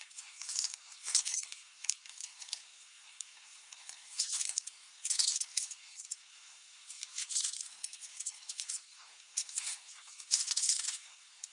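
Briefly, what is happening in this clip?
Clear plastic zip-lock bags of small kit parts crinkling and rustling as they are handled, in short irregular bursts.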